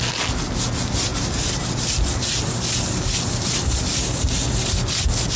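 Hand scrub brush scrubbing a liquid concrete remover into a truck's reflector and painted steel in quick back-and-forth strokes, about three a second. The brushing agitates the remover, which only keeps working while it is brushed.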